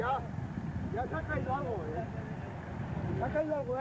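Indistinct voices talking in three short spells, near the start, about one and a half seconds in and near the end, over a loud, steady low rumble.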